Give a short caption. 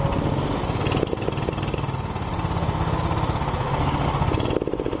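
Go-kart engine running loud and close to the onboard microphone at low speed, a fast, rattly pulsing rumble.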